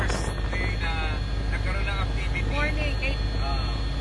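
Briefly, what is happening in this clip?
Helicopter heard from inside the cabin: a loud, steady drone of engine and rotor that holds at an even level throughout.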